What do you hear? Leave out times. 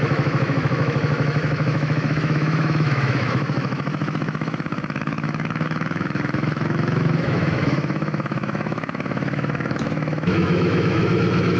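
Vintage motorcycle engines running.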